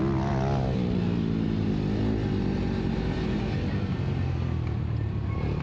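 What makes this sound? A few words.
ATV engine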